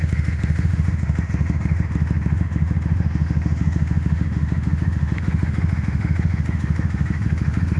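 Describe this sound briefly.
Kawasaki Vulcan 800 Classic's V-twin engine idling steadily.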